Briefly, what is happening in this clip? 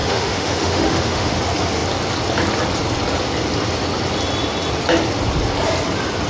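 A pan of chicken curry simmering on the stove, a steady bubbling hiss.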